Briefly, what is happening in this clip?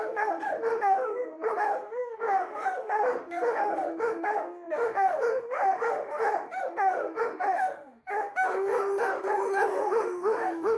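Several dogs, including a German Shepherd and an Australian Shepherd, howling and yipping together in a long chorus.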